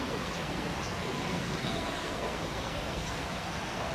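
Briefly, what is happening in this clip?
Steady rush of flowing water, with a few faint, short high bird chirps over it.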